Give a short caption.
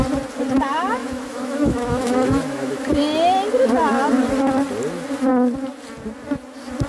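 Swarm of honey bees buzzing in a steady drone around an open hive, with single bees flying close past and their pitch rising and falling. Occasional sharp knocks sound over the buzzing.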